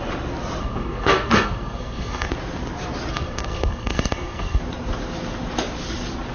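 Two sharp metallic clicks about a quarter second apart, a little over a second in, then a few faint taps: the metal top rail of a roll-up banner being hooked onto the top of its support pole.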